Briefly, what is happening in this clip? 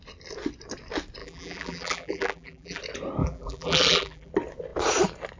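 Close-miked eating of black-bean-sauce instant noodles with beef: steady wet chewing and smacking, with crunchy bites of raw green onion.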